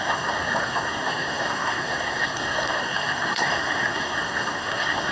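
Creek water running steadily, with one sharp crack from the burning wood fire about three and a half seconds in.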